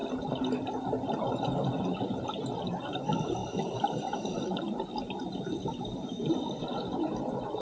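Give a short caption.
Underwater sound of scuba diving: a steady low rush of water around the camera.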